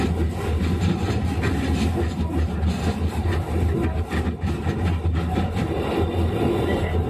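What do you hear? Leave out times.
Sapporo streetcar M100-class tram M101 running, heard from inside the car: a steady low hum under the rumble of wheels on the rails.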